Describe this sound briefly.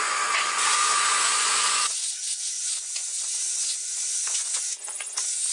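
A power tool sanding wood with a sandpaper strip.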